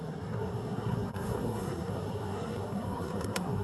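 Steady low mechanical hum in the background, with a sharp click about a second in and a louder click near the end as a pick tool works the front cover off an idler pulley.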